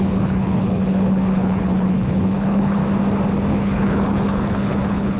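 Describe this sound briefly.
Sea-Doo GTR 230-series jet ski, with its supercharged Rotax 1630 ACE three-cylinder, running steadily at speed under water and wind rush.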